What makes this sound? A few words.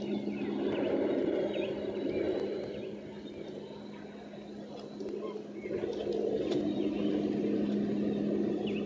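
bird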